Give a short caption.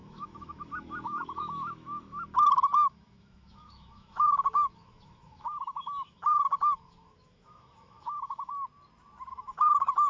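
Zebra dove (perkutut) cooing.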